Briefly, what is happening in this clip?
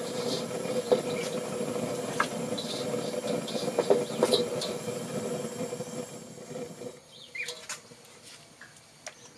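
Gas wok burner lit under an empty wok, running with a steady rushing noise as the wok preheats.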